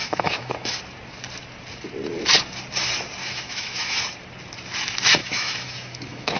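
Large knife cutting through bunched water spinach stems onto a round wooden chopping block: a few separate cuts, the two loudest about two and a half and five seconds in.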